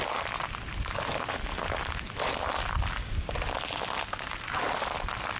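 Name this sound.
footsteps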